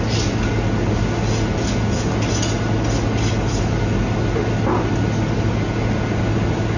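Several knives cutting raw meat on a wooden butcher block, giving light clicks and scrapes through the first four seconds and one short, louder knock about five seconds in. A steady low hum runs underneath.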